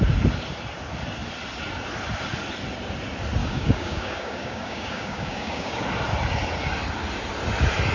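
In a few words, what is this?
jet engine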